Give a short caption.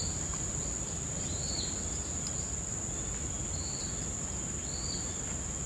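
Steady high-pitched drone of insects, crickets or cicadas.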